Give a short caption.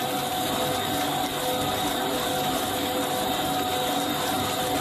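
Stand mixer running steadily as its spiral dough hook kneads brioche dough in a glass bowl, with a constant motor and gear whine. The dough is coming together and starting to pull away from the sides of the bowl.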